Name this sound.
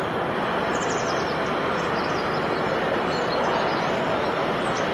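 birds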